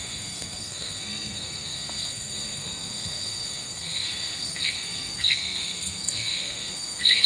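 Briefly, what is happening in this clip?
Night insect chorus of crickets and cicadas: a steady high-pitched trilling, with light wind.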